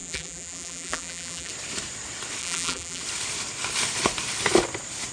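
Footsteps on a dirt path and leaves and grass stems rustling as a person pushes through thick vegetation, with scattered small snaps and crackles, busiest about four to five seconds in. A steady high hiss runs underneath.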